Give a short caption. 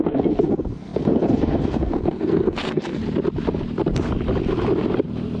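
Small single-cylinder go-kart engine towing a kneeboard over snow.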